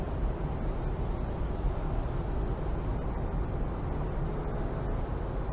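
Steady rumbling background noise of a large exhibition hall, even and without any clear rhythm or pitch.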